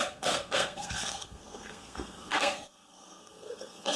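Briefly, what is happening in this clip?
A spoon clinking against a bowl and plate as yoghurt-tahini sauce is dolloped out.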